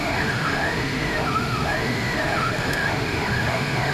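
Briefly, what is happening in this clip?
Anycubic Kossel delta 3D printer's stepper motors whining as the nozzle travels in near-circular moves around a cylindrical part.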